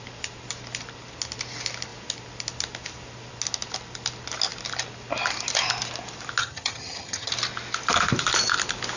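Small hard plastic toy parts (Beyblade launcher and grip pieces) being handled and fitted together: irregular light clicks and rattles, sparse at first and busier from about halfway through.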